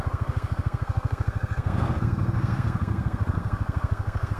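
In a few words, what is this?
motorcycle engine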